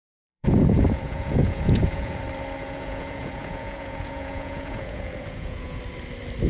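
Direct-drive electric skateboard motors whining at a steady pitch while riding, over the rumble of the wheels on the road. Loud gusts of wind on the microphone come in after a second of silence and again near the end.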